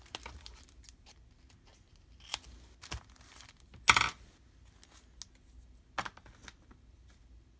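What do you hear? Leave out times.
Washi tape and paper being handled: a strip of tape pulled, cut with small scissors and pressed down onto a journal page. Quiet scattered clicks and rustles.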